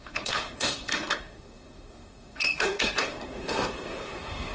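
Several sharp clicks and knocks from a hand working at a graphics card and its metal slot bracket inside an open PC case. Near the end, a steady hum starts as the computer is switched on and its fans spin up.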